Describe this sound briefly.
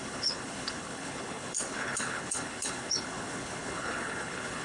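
Lakeshore ambience with steady wind and water noise and birds giving short calls now and then.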